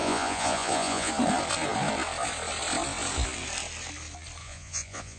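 A hooked fish thrashing at the surface, splashing and churning the water for about four seconds before dying down.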